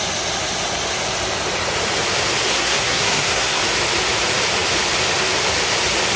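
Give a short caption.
Steady rush of stormwater pouring through the concrete outlet structure of a dry pond, draining rainwater to the creek.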